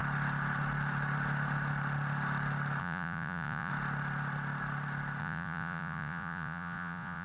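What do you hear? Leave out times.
Moto Guzzi 1200 Sport's air-cooled V-twin running steadily at a constant cruising speed in the rain, under a steady hiss of wind and wet road.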